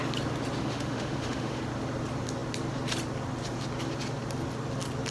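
Small scissors trimming paper: a handful of short, scattered snips over a steady low hum.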